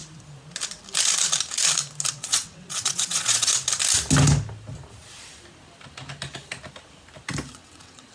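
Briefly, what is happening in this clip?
Plastic 3x3 speed cube being turned fast: rapid clattering clicks of the layers in bursts.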